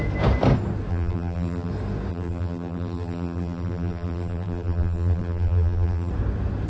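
A train at a station with a steady low hum. Just under half a second in, a sharp clunk comes as a steady high tone cuts off.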